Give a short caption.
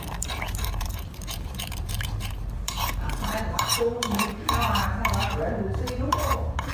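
Metal spoon stirring a thin chili-garlic sauce in a wooden mortar, sloshing the liquid and scraping and clicking against the wooden bowl.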